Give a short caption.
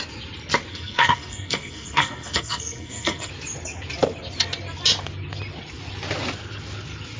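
Kitchen knife cutting vegetables on a cutting board.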